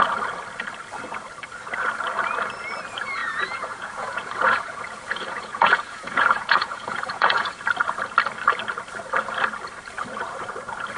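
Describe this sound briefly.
Kayak paddling: the paddle blades dip and splash into the sea, with drips and water slapping against the plastic hull in a run of short splashes.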